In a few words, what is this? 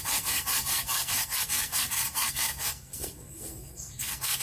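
hand saw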